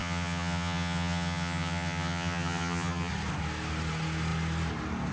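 Ford Crown Victoria Police Interceptor V8 engine running hard at a steady pace while racing, a low, even drone with a brief dip about halfway through.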